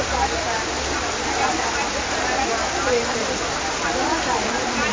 berlin, kottbusser damm: ankerklause, terrasse - the city, the country & me: terrace of a pub
rain hitting the plastic roof after thunderstorm
the city, the country & me: july 7, 2012
99 facets of rain